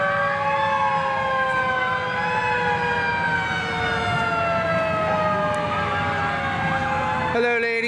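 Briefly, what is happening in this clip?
Several sirens wailing at once, their overlapping tones slowly rising and falling.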